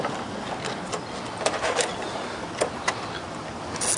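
Plastic cable ties handled in the fingers: a few faint scattered clicks over a quiet outdoor background.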